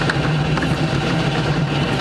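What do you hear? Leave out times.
A drill press runs.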